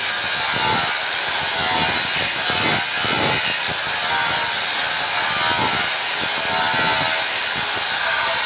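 Angle grinder with an abrasive disc grinding a flat steel bar, a loud, continuous grinding whine that swells and eases as the disc is worked back and forth along the bar. The grinding strips the scale to bare metal so the steel will forge-weld cleanly.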